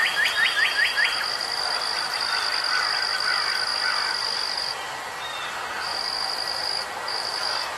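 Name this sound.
bird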